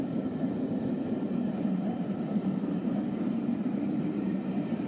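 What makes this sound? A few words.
steam train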